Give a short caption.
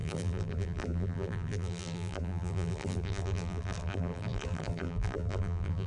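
Flathead screwdriver tightening the wire terminal screw on a 15-amp circuit breaker: irregular small clicks and scrapes of metal on metal, over a steady low hum.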